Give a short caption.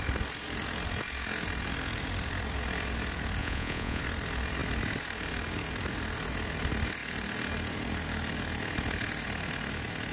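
Air impact wrench hammering without a break on the stub-axle nut, drawing the hub into a new wheel bearing.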